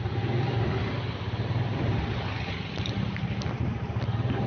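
Motorcycle engine running steadily while riding at low speed, with road and wind noise. A few short clicks come between three and four seconds in.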